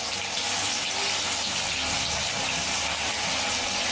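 Masala-coated ribbon fish frying in hot oil in an iron kadai: a steady, dense sizzle and crackle of bubbling oil.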